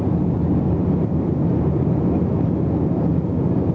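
Steady jet engine and airflow noise heard inside the cabin of an Airbus A321 climbing after takeoff. It is heaviest in the low range and keeps an even level throughout.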